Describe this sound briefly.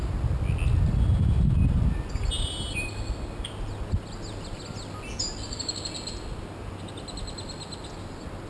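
Small birds calling and singing.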